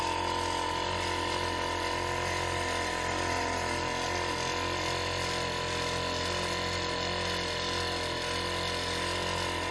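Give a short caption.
1948 Evinrude Sportsman 1.5 hp two-stroke outboard running steadily at cruising speed with a steady whine over its drone, pushing a small aluminium boat through calm water.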